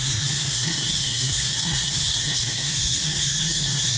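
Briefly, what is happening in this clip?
Steady, high-pitched drone of an insect chorus in the forest trees, like cicadas, unchanging throughout, with a low rumble underneath.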